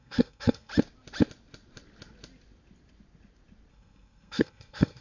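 Airsoft rifle firing single shots. There are five quick sharp shots about a third of a second apart, then a pause of about three seconds, then three more near the end.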